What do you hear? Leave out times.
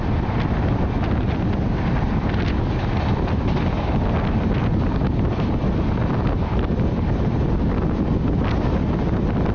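Loud, steady rush of wind buffeting the microphone at an open coach doorway, over the running noise of an express train moving at speed, with occasional faint clicks.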